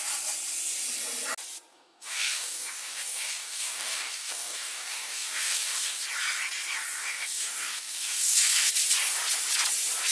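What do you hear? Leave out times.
A paint spray gun hissing as it sprays, in long passes that swell and ease, with a steady low hum underneath.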